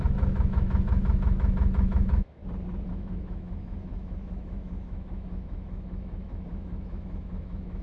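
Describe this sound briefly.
A narrowboat's diesel engine running close by, with a steady hum and an even, rapid beat.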